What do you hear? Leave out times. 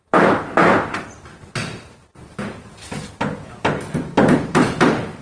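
Hammer blows on wood in quick runs of several strikes, with short pauses between the runs.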